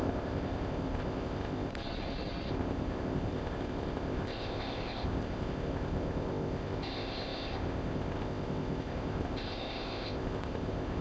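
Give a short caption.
2006 Suzuki GSX-R 600's inline-four engine running at a steady cruise, with loud wind rush over the microphone at highway speed.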